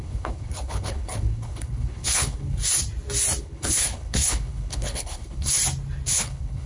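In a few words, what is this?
eraser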